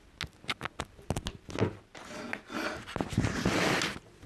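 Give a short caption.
Handling noise close to the microphone: a string of sharp clicks and knocks.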